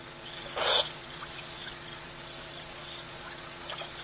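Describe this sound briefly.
An elephant investigating a trail camera at close range: a few short noisy bursts of contact and breath.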